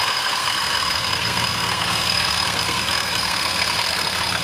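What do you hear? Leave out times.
Off-road vehicle's engine running at low revs, its pitch shifting up and down a few times, over a steady hiss.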